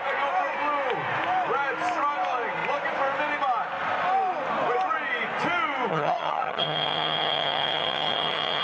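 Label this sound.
crowd, buzzer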